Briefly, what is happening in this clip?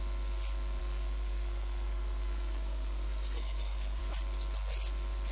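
Steady electrical mains hum with a series of overtones, and faint scattered ticks now and then.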